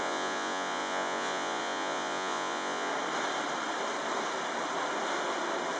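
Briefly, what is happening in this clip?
Steady rushing noise from the exhauster (vacuum pump) driving the 1878 Godard & Massey compound rotative beam engine. The pump draws a vacuum on the engine's exhaust, and atmospheric pressure pushes the piston instead of steam. The noise holds even throughout, with no distinct beat from the engine's strokes.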